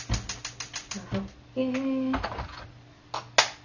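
Gas stove burner's igniter clicking rapidly, about six clicks a second, as the burner is lit; the clicking stops about one and a half seconds in. A brief low hum follows, and a single sharp click near the end.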